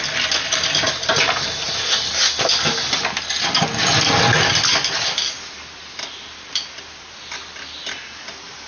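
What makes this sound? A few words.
impact wrench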